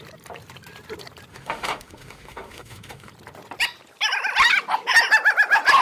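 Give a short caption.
A pack of dogs barking at each other in repeated loud bursts as they crowd and fight over food.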